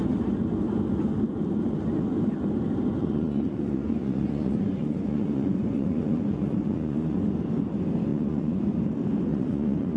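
Steady rumble inside the cabin of a Boeing 737-700 taxiing after landing: its CFM56 engines running at low power with the hum of cabin air and the rolling airframe.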